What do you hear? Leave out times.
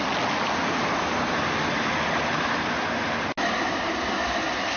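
City trams running on street rails: a steady rumble of wheels on track.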